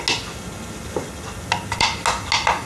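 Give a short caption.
Sharp plastic-and-metal clicks and taps of an 18650 lithium-ion cell being pressed into the spring-loaded slot of a LiitoKala Lii-500 battery charger and the charger being handled.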